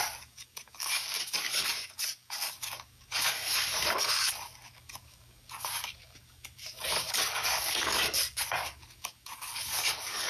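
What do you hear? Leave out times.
Pages of a paperback colouring book being turned one after another by hand.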